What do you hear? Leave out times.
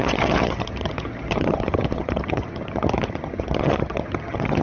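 Heavy typhoon rain driven by strong wind.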